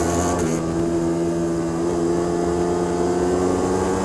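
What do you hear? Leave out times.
Onboard sound of a racing superbike.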